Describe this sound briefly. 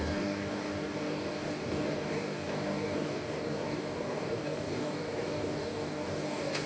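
Samsung WW90 front-loading washing machine tumbling a wet load during the pre-wash.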